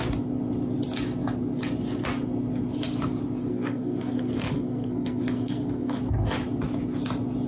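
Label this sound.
flash cards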